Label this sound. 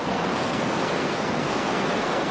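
wind noise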